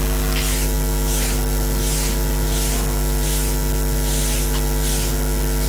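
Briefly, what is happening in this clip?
Steady electrical mains hum with buzzy overtones.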